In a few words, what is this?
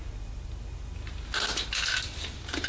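small objects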